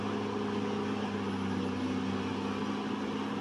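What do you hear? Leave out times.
Caterpillar D6R XL bulldozer's diesel engine running steadily under load.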